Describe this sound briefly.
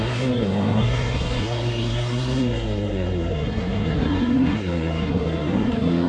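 Dirt bike engine ridden from the saddle, revving up and dropping back again and again as the rider accelerates and eases off.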